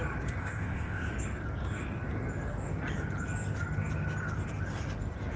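A short, arching animal call right at the start, followed by a faint, thin, steady high tone over a low background rumble.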